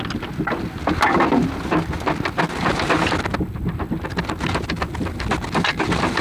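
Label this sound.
steam engine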